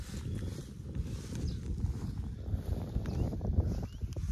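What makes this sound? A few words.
wind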